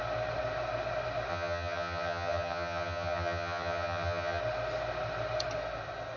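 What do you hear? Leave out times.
Gas furnace draft inducer motor running with a steady whir and hum.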